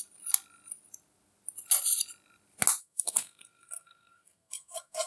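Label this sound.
heat gun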